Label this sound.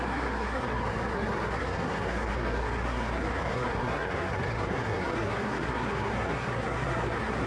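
vehicle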